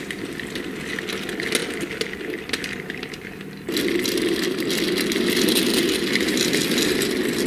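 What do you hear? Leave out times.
Small wheels of a die-cast toy truck rolling on a wooden floor, pushed by hand: a steady rattling rumble with fine clicks.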